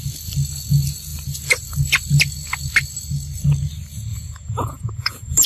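Young macaques squeaking and smacking as they bite into fruit held out in a person's hand: a scatter of short sharp clicks and squeaks, thickest in the middle and again near the end. A steady high-pitched insect drone runs underneath.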